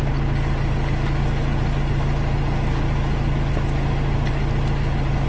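Mercedes-Benz W212 E250's 2.2-litre four-cylinder diesel engine idling steadily from a cold start, heard from inside the cabin as an even low hum.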